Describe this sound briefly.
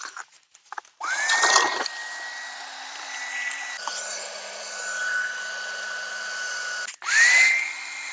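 Pontec PondoMatic pond vacuum switched on: its motor spins up with a rising whine into a steady high whine and rush of air as the nozzle draws water and sludge out of a pond filter chamber.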